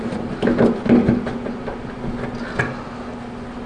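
A few small knocks and clicks as the fuel hose is tugged and worked off the sending unit on top of a steel gas tank, the sharpest about a second in, over a steady hum.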